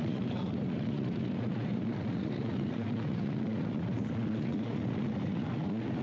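A steady low engine drone, unchanging in pitch and level.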